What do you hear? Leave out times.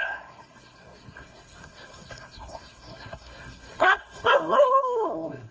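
Dogs barking.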